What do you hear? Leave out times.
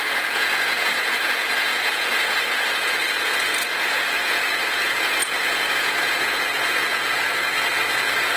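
Milling machine spindle driving a Tapmatic 30X automatic-reversing tapping head: a steady mechanical whir of the head's gearing as an M2.5 form tap threads and backs out of holes in 304 stainless steel.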